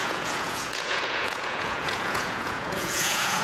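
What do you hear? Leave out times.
Hockey skate blades carving and scraping on the ice in repeated hissing swells, with sharp clacks of sticks hitting pucks.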